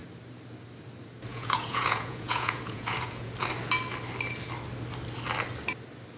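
Loud, crunchy chewing of a mouthful of cereal, about a dozen crunches starting about a second in and stopping near the end. A metal spoon clinks and rings against a glass bowl among them, loudest about three and a half seconds in.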